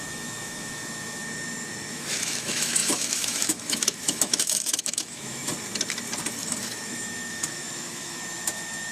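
Small plastic molded parts and runners rustling and clicking as a hand digs through a pile of them, starting about two seconds in and lasting about three seconds. A steady machine hum runs underneath.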